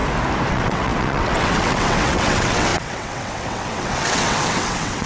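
Outdoor wind noise buffeting the microphone, a steady rushing that swells and fades, with a few faint clicks. The noise drops abruptly a little past halfway.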